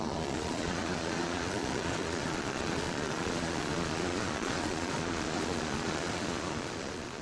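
Steady rushing of a waterfall pouring into a river, fading out near the end.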